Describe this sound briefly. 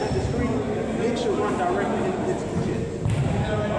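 Several people talking indistinctly in a gymnasium, with a few sharp knocks.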